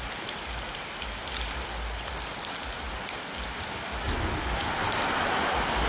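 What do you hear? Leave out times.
Flowing creek water and rain falling on its surface.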